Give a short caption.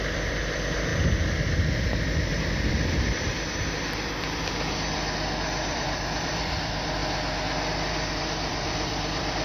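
Heavy-duty tow truck's diesel engine idling steadily.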